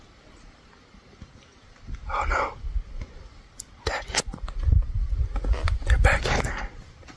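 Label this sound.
voices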